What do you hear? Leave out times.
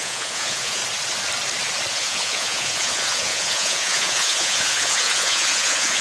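Shallow stream running over stones.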